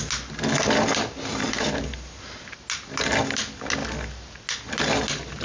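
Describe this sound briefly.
Rapid, irregular clicking and tapping from a hand working a toy remote control and handling a homemade cardboard RC car.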